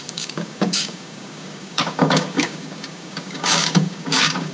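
Metal hand tools clicking and clinking in short, irregular bursts as a bolt is worked loose, with a few brief scrapes.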